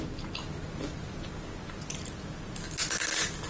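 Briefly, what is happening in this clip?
Close-miked crunching and chewing of crisp fried Indian snacks.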